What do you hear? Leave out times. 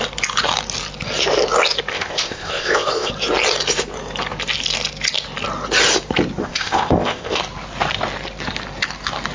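Close-miked ASMR eating of spicy braised beef marrow bones.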